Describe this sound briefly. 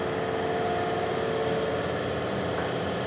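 Steady mechanical hum, as of a running machine or engine.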